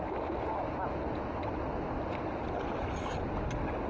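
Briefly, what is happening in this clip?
A large red-tailed catfish thrashing and splashing at the water's surface as it is scooped into a landing net.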